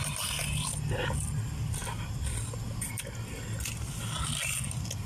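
A person biting into the flesh of a watermelon through a hole in its rind: a series of short, irregular wet crunches, the loudest a little after four and a half seconds in.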